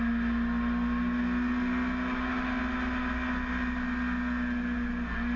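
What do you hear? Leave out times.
Dwarf race car's motorcycle engine running hard at high revs, heard from inside the cockpit.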